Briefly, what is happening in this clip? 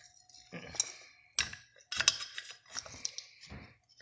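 Metal tool clinking and scraping against a Bosch alternator's housing as it is pried apart.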